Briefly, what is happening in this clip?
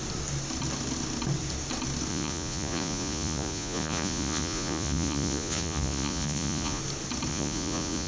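A burning ballerina slip-on shoe crackling and ticking softly as it burns.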